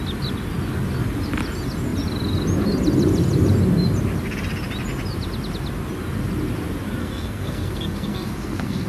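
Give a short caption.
Small birds chirping.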